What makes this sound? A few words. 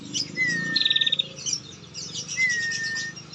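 prinia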